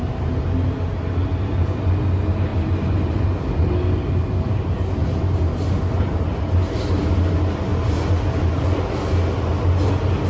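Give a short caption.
MTR M-train electric multiple unit departing a station, heard inside the car. A door-warning tone ends just as the doors finish closing.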